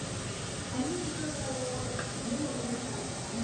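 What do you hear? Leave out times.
Sliced onions sauteing in oil in a frying pan with a steady sizzle and hiss while being stirred, a metal slotted spoon giving a few light clicks against the pan. Faint talking runs underneath.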